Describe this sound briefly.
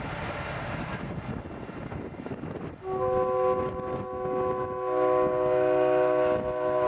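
Semi-truck air horns sounding a multi-note chord over truck engine noise.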